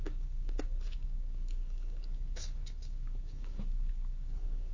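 Eating raw cured crab: mouth sounds of biting and sucking the meat out of pieces of crab shell, with irregular sharp clicks and crackles of shell, the loudest about two and a half seconds in. A steady low hum runs underneath.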